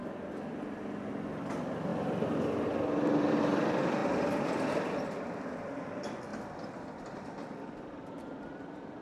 pine walk, Bournemouth, UK - pine walk in Bournemouth Park
20 September 2012, ~10:00